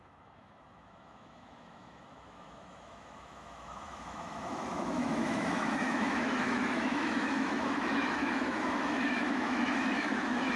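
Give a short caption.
A train approaching.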